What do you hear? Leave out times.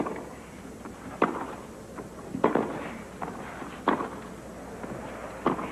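Tennis rally on clay.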